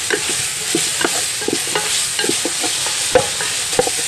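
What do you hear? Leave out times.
Shallots and red chili paste sizzling in hot oil in a metal pot while a wooden spoon stirs them, knocking and scraping against the pot in quick, irregular taps.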